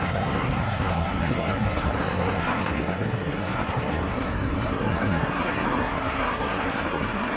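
Jet airliner engines running, a steady loud rushing noise that neither rises nor falls.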